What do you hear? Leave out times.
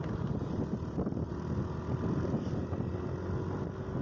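Wind rushing and buffeting over the microphone of a camera on a moving vehicle.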